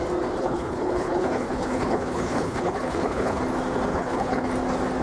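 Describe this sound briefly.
Cabin noise of a Škoda 14 Tr trolleybus under way: the electric traction drive's steady hum, shifting a little in pitch, over a continuous road rumble and body rattles.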